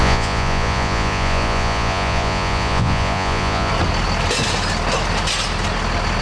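Steady fireground noise dominated by a large vehicle engine running, as from fire apparatus at the scene, with a constant low hum. It fades out near the end.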